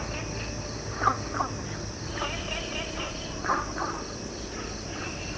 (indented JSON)
{
  "title": "TaoMi River, Puli Township - Frogs sound",
  "date": "2015-04-29 21:31:00",
  "description": "Dogs barking, Frogs chirping\nZoom H2n MS+XY",
  "latitude": "23.94",
  "longitude": "120.93",
  "altitude": "458",
  "timezone": "Asia/Taipei"
}